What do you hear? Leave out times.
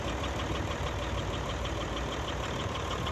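Hino J08C six-cylinder diesel truck engine idling with an abnormal noise, which the mechanic traces to the engine-driven air compressor.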